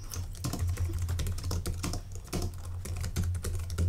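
Typing on a computer keyboard: a quick, uneven run of key clicks, over a steady low hum.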